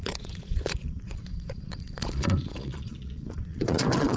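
A blue catfish being handled and unhooked in a boat: scattered knocks and clicks, then near the end a loud burst of thrashing and knocking lasting under a second.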